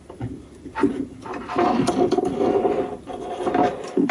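Hands handling a black plastic mounting platform and its power cord, pressing the cord into a groove: rubbing and rustling of plastic and cable, with a faint squeak in the middle. A small knock about a second in and a sharper knock near the end as parts meet the wooden tabletop.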